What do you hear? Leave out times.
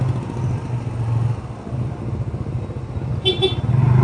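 Busy city street traffic.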